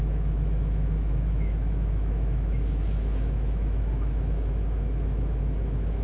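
Steady running rumble of a DB Class 423 electric multiple unit travelling at speed, heard from inside the carriage.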